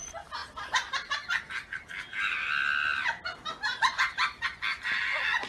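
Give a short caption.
Chickens squawking and clucking as they scuffle with a dog through a barred gate, with quick scuffling taps throughout and some human laughter.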